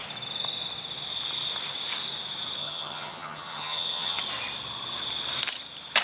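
Crickets trilling steadily in a high, continuous chorus with a faint pulsing beat. Near the end a few sharp clicks cut through.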